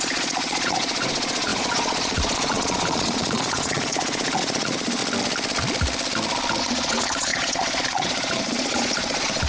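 Liquid trickling and dripping from a small spout into a tiny plastic bucket, over a steady mechanical hum, with a few soft low thumps.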